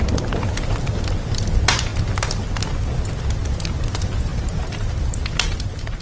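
Fire crackling in a fireplace: a steady low rumble with scattered sharp pops, fading away near the end.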